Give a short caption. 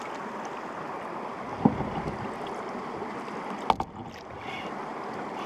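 Shallow river water rushing over rocks and sticks in a small riffle beside a canoe, with several sharp knocks and bumps from the paddle and hull.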